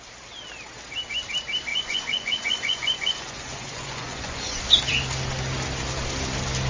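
Steady rain hiss fading in and growing louder, with a bird giving a quick run of about ten identical chirps from about a half to two and a half seconds in and another short call about four and a half seconds in. From about halfway a low steady hum joins the rain.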